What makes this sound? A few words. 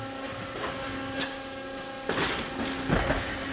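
factory machine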